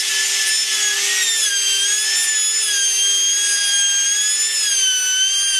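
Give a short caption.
Handheld trim router running and cutting into wood in two long passes.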